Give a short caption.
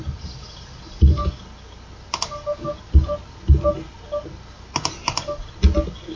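Scattered computer mouse and keyboard clicks, irregular, with a few dull low thumps in between.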